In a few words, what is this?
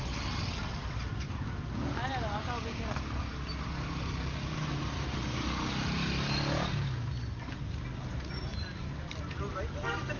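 motorcycle traffic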